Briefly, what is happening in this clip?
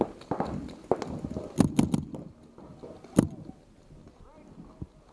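Paintball markers firing.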